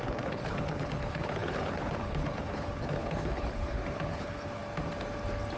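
A steady high-pitched hum over a low rumble, with scattered light clicks and knocks.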